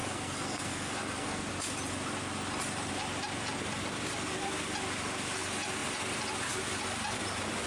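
Small gasoline engine of an Autopia ride car running steadily under way, a low even drone with light clicks and rattles.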